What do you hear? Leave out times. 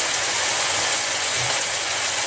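Ground beef and onions frying in a pan with a dollop of tomato-pepper paste, sizzling steadily.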